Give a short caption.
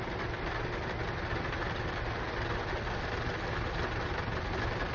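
A heavy engine running steadily, with a low hum under a loud, even rushing noise.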